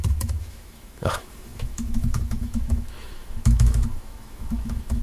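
Typing on a computer keyboard: irregular key clicks as a word is typed, mistyped and corrected with the backspace key.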